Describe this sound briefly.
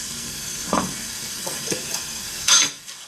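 Diced vegetables sizzling in a frying pan with a little water, next to a pot of boiling noodles, with three sharp clinks of kitchenware.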